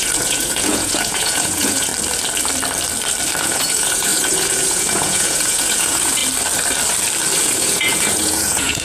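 Food frying in hot oil in a metal pot: a steady sizzle with many small crackles and spatters. About eight seconds in, a sharp knock as a steel ladle stirs against the pot.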